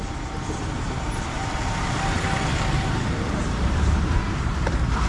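Street traffic: motor vehicle engines running as a steady low rumble, getting louder in the second half.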